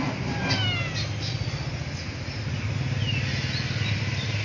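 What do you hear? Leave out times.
A kitten mewing.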